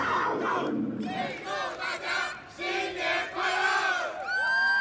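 A cheerleading squad shouting a cheer together in unison: several short chanted phrases, then one long held call near the end.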